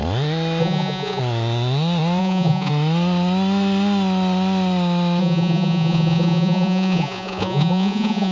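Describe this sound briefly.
Stihl two-stroke chainsaw revving hard and cutting wood, its pitch climbing to a steady high whine at full throttle and sagging back again and again as the throttle is eased and the chain bites.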